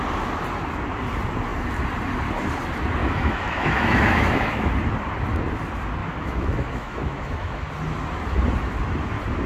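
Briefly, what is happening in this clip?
Road traffic going by: a steady rumble of cars.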